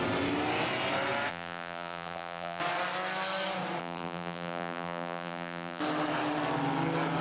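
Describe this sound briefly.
A pack of compact-class dirt-track race cars running laps together, several engine notes overlapping and rising and falling as the cars accelerate and lift through the turns.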